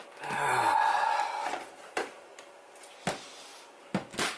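Hands working a vinyl record player: a rushing noise lasting just over a second about half a second in, then a string of sharp clicks and knocks from handling its controls.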